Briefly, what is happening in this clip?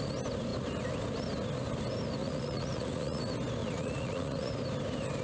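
Steady rush of airflow around a Grob G103 Twin Astir glider in soaring flight. A faint whistling tone wavers up and down in pitch above it.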